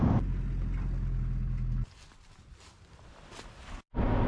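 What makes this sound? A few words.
car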